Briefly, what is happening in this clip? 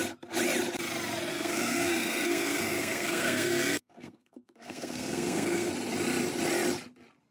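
Electric drill boring a hole through the wooden hub of a spoked wheel, its motor pitch wavering as the bit bites into the wood.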